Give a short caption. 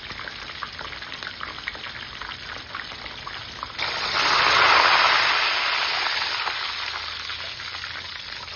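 Whole chicken deep-frying in hot oil.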